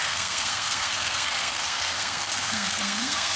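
Chicken thighs sizzling in hot fat and pan juices in a skillet: a steady hiss with fine crackles. There is a single light knock near the start.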